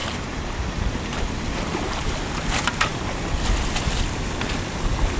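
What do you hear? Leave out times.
Muddy rain runoff rushing across a dirt road, with wind buffeting the microphone. A few brief scrapes of a shovel working the wet mud and gravel.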